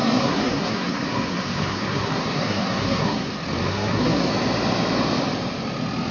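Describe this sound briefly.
Diesel engine of a JCB backhoe loader running as it digs and loads earth into a dump truck, the engine note rising and falling with the load. The sound jumps abruptly in level several times.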